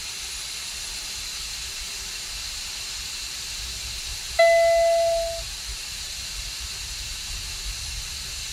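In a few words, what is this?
air brakes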